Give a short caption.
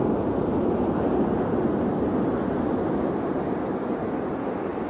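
Ocean swell and surf.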